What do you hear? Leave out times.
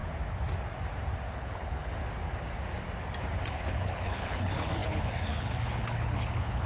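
Outdoor ambience: a steady high-pitched insect chirring over a low wind rumble, with a few faint clicks.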